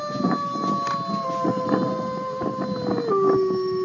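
A long canine howl, held on one note that slowly sinks in pitch, then steps down to a lower steady note about three seconds in.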